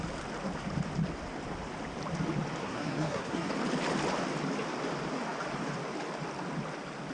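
Sea waves washing against a rocky shore, with one louder surge of wash about four seconds in. Light wind buffets the microphone now and then.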